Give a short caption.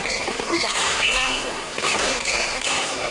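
Badminton doubles rally: sharp racket strikes on the shuttlecock and several short, high squeaks of shoes on the court floor.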